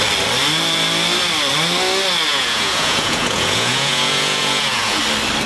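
Petrol chainsaw running at high revs while cutting back tree branches. Its pitch drops and climbs again several times as it works.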